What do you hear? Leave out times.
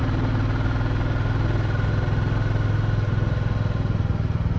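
Royal Enfield Bullet's single-cylinder engine running steadily as the motorcycle is ridden along the road.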